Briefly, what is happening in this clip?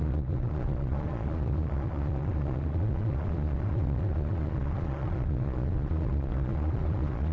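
Steady, loud wind rumble buffeting an outdoor camera microphone, with no distinct events.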